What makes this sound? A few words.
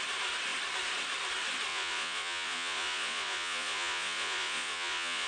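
ATV starter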